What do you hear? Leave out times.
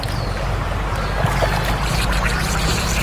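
Water running and splashing, with several louder splashes, over a steady low hum.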